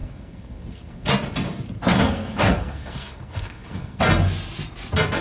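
A bent sheet-metal floor panel being set down over the floor opening and shifted for a test fit: a handful of short clunks and scrapes of metal against the truck's floor, roughly a second apart.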